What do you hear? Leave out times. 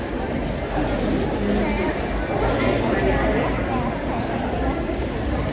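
Crickets chirping.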